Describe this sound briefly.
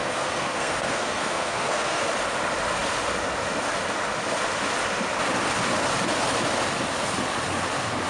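Steady rushing of wind and sea water, an even hiss with no engine tone or distinct splashes.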